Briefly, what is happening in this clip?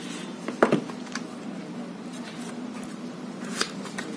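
White cardboard smartphone box handled by hand: the inner tray lifted out with light scraping of card on card and a few sharp taps.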